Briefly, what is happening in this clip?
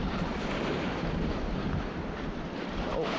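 Ocean surf washing onto the beach.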